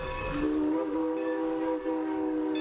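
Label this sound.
steam train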